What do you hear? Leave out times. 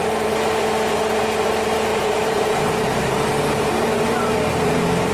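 Cummins ISC diesel engine of a 2002 Blue Bird CS transit bus running steadily with a constant whine.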